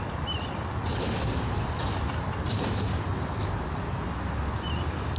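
Distant garbage truck working the street: a steady low engine rumble, with two louder mechanical bursts about a second and two and a half seconds in.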